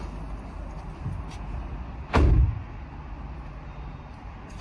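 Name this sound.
car door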